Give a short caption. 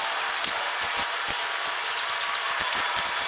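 Hand ratchet and torque wrench working the rocker-arm bolts of an LS engine's shaft-mount rocker system: light, irregular metallic clicks over a steady hiss.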